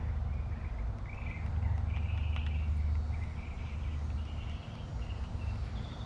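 Motor oil poured from a metal can through a plastic funnel into an engine's oil filler, heard as a low, steady rumble that swells about one and a half seconds in and eases off after the middle. Faint bird chirps sound in the background.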